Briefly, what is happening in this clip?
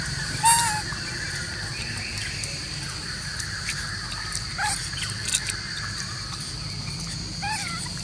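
Outdoor woodland ambience: scattered bird calls and chirps over a steady high hum.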